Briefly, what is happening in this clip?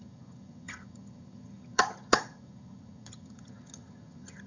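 Eggs being cracked open one after another into a glass measuring cup.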